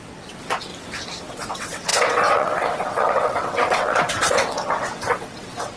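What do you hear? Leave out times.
Scratchy rustling and light taps from a kitten pawing and nosing right at the microphone.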